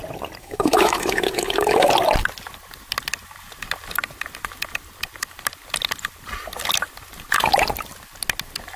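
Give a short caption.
Water heard through an underwater camera.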